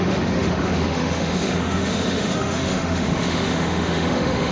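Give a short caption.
JIANGTU vibro ripper on an excavator vibrating its tip into a rock face, a loud, steady mechanical noise together with the excavator's running engine.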